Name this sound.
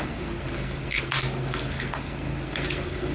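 clicks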